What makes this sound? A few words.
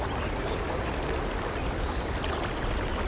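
river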